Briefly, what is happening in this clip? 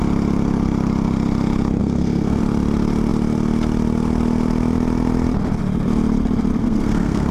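Single-cylinder LO206 four-stroke kart engine heard from the kart, running hard and steadily with brief dips in pitch.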